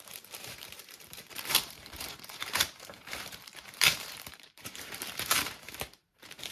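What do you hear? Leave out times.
Packaging crinkling and rustling as it is handled.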